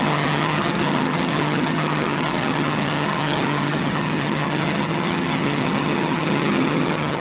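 Steady wind and engine noise from a motorcycle riding along a city road, with a siren in the traffic rising and falling about twice a second, stopping near the end.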